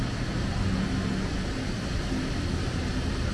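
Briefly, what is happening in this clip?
Steady low mechanical hum of street ambience, with a constant drone and no distinct events.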